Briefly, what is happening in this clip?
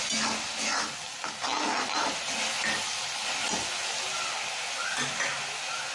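Metal spatula scraping and clacking irregularly against a metal kadhai while stirring grated beetroot halwa, which sizzles steadily underneath as it is fried down on the gas flame.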